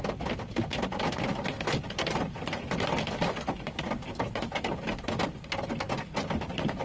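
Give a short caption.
Rain pattering on a car's windshield and roof, heard from inside the car as a dense spatter of sharp drop hits over a steady wash.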